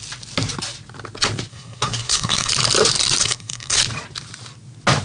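A sealed trading-card box and its wrapper being torn open by hand: a few faint tearing and crinkling rustles, with a denser run of them about one and a half to three seconds in.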